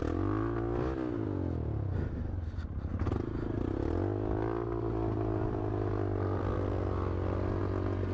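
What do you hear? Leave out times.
Dirt bike engine revving hard under load, its pitch rising and falling several times.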